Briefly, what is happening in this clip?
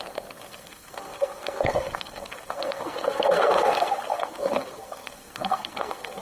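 Water sloshing and gurgling heard muffled underwater around the camera, coming in irregular surges.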